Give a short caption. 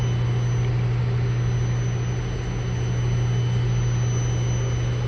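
Steady low electrical hum from the high-voltage coil driver lighting a UV tube through a single wire: one deep unchanging tone with a faint high whine above it.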